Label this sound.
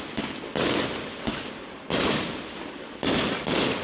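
fireworks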